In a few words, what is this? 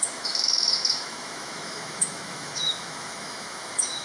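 bunting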